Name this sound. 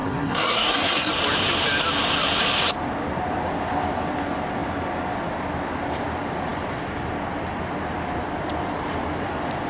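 locomotive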